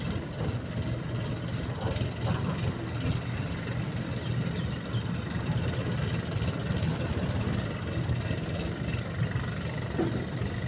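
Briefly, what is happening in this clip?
Massey Ferguson 7235 tractor's diesel engine running steadily under load as it pulls a harrow across a field.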